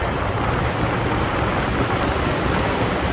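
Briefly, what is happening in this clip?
Wind rush and the single-cylinder engine of a Yamaha R15 V2 motorcycle riding through a road tunnel while slowing down.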